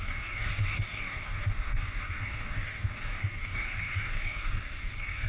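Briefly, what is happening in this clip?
Wind rumbling and buffeting on the camera microphone during a fast downhill run, over a steady hiss of sliding on packed, groomed snow that swells and fades with the turns.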